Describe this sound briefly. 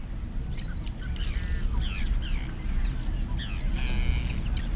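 A flock of birds calling: many short, high calls overlapping, growing busier.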